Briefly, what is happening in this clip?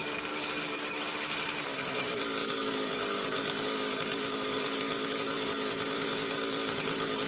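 Mini moto pocket bike's small two-stroke engine, a 49cc stroked to 52cc, running at a fast idle.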